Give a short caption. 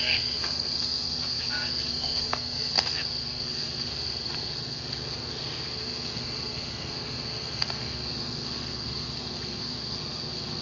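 A steady, high-pitched insect chorus runs throughout.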